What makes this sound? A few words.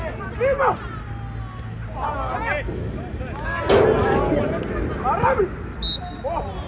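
shouting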